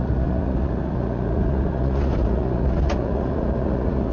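Toyota Fortuner with a remapped engine ECU, heard from inside the cabin while driving fast on an open road: a steady rumble of engine and tyre noise. A single sharp click sounds about three seconds in.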